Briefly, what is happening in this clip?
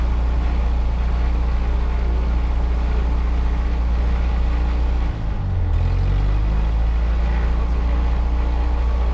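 Light aircraft's single piston engine and propeller running steadily, heard from inside the cabin.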